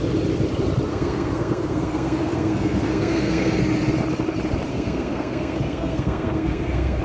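A fire truck's engine running steadily, a low drone with a constant hum, its rumble growing louder near the end.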